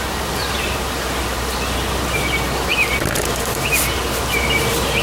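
Hand-handling sounds of tying paracord and needle-nose pliers. About three seconds in there is a single sharp clack, followed by a few lighter clicks and rustles as the knot is worked by hand. Short bird chirps repeat faintly in the background.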